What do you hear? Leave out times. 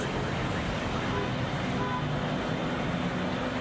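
Steady road traffic noise from a slow queue of cars and buses, engines running with a low hum underneath.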